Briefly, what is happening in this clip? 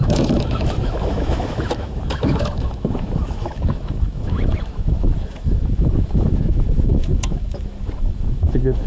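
Low, uneven rumbling of wind on the camera microphone aboard a small boat on open, choppy water.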